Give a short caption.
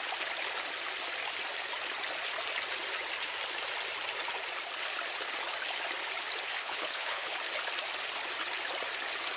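Shallow brook running and splashing over rocks in a small cascade, a steady rushing babble with no change.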